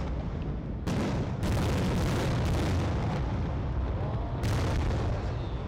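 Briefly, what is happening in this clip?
Aerial firework shells bursting in a rapid, dense barrage of overlapping booms and crackle, so loud that the recording stays at full scale.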